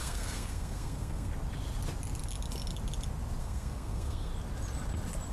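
Wind buffeting the microphone as a steady low rumble. About two seconds in there is a short burst of rapid metallic clicking from the fishing reel as it is handled, and a single sharp knock about five seconds in.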